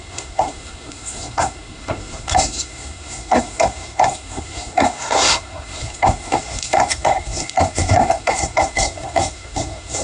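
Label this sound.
speaker cabinet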